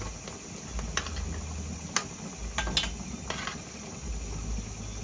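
Crickets chirring steadily, with a handful of light clicks and taps scattered through.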